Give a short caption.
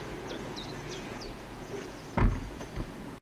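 Freight train of car-carrier wagons rolling away, a low rumble slowly fading.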